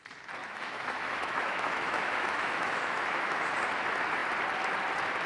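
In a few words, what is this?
applause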